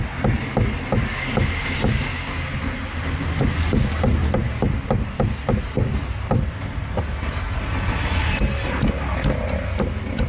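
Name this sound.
cleaver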